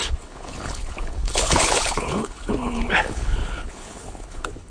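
A person's breath followed by a short wordless hum whose pitch bends up and down for about a second, over low wind rumble on the microphone.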